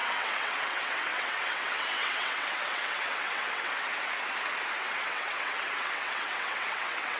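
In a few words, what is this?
applause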